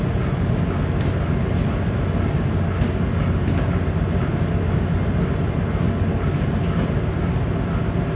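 Steady low drone of a bulk carrier's engine and machinery under way, heard on the ship's bridge, with a few faint ticks over it.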